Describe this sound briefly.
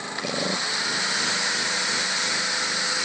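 Kruzer TH 2500 generator's four-stroke engine running steadily.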